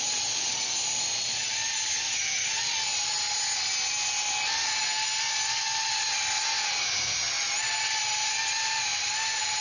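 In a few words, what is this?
ducted fan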